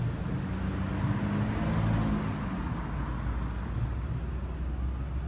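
Street traffic: cars running through a town-centre roundabout, a steady rumble of engines and tyres that swells briefly about two seconds in as a car passes.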